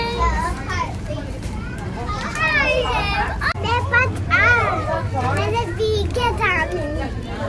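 Young children talking in high voices, their pitch rising and falling.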